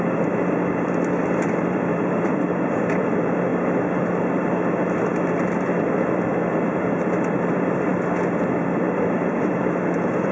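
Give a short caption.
Cabin noise inside an Airbus A320 airliner on descent: a steady rush of airflow and engine noise.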